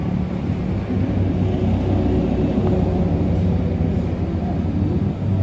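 Steady low engine drone, like a motor vehicle running, with a constant low hum over a background hiss.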